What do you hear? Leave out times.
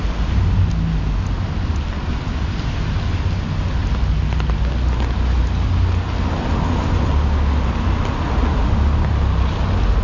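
Steady rain ambience on a wet city street: rain falling on an umbrella held overhead, over a low rumble of wind on the microphone and car traffic.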